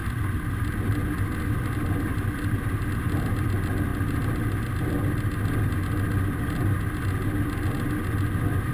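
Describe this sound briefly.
Zenair CH 701 ultralight's engine and propeller running at idle with a steady hum.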